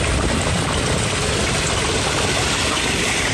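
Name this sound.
water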